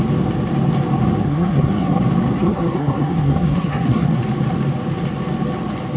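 Distant thunder rumbling low and steadily, slowly fading over the last few seconds, over a faint steady hum.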